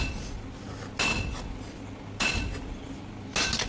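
Hand hammer forging a red-hot blade of truck leaf-spring steel on an anvil: four evenly spaced ringing blows about a second and a quarter apart. The last blow is followed by a few lighter clinks.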